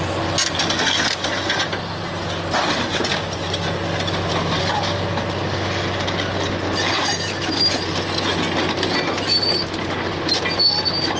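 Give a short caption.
New Holland E385 crawler excavator's diesel engine running steadily.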